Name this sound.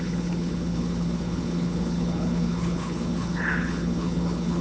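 hum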